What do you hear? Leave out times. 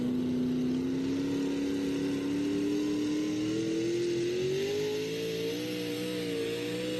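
Tractor-pulling tractor's engine running hard under load during a hook.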